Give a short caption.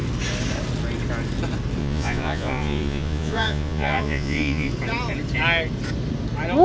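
A group of people talking and laughing in the background over a steady low rumble.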